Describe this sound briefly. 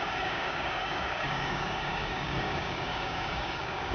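A steady, even hiss from the gas burner flame heating a porcelain mortar on wire gauze, as magnesium sulfate hydrate is driven of its water.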